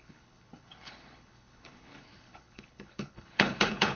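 Light clicks and taps from flour tortillas being handled over a food tray, ending in a quick run of several loud sharp clicks about three and a half seconds in.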